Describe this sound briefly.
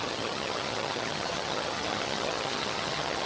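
Mountain stream rushing over granite boulders and small cascades: a steady, loud rush of water.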